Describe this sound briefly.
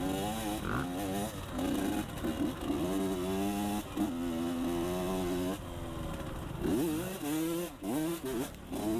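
Dirt bike engine running under load while being ridden, its pitch rising and falling again and again as the throttle opens and closes.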